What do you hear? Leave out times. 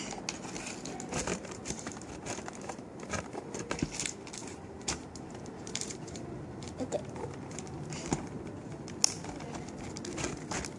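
Irregular clicks, taps and crinkles of toy packaging and cardboard being handled close to the microphone.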